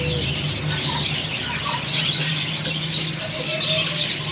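Many small birds chirping continuously in the background, with a few short low calls about three and a half seconds in, over a steady low hum.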